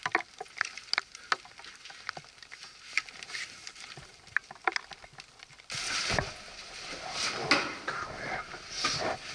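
Scattered light ticks of falling snow pellets or sleet hitting close to the microphone. About two-thirds of the way in, this gives way to a sudden louder rustling and scraping.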